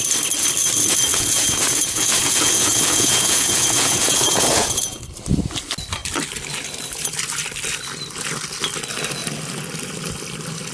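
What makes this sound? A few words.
concrete mix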